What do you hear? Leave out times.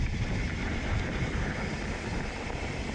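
Wind rushing over the microphone of a mountain bike's handlebar camera, with the tyres rolling on a dirt trail during a fast descent.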